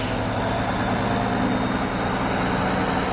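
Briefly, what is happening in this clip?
Cummins diesel engine of a 1982 Ford LTL9000 dump truck running steadily at idle.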